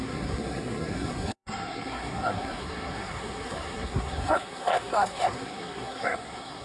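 Dogs barking, several short barks in quick succession starting about four seconds in and one more a second later, over the steady wash of surf and wind rumble on the microphone.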